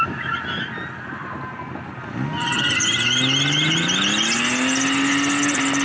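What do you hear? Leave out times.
Ford Falcon sedan doing a burnout: the engine is revved hard, its pitch rising and falling, while the spinning rear tyres screech.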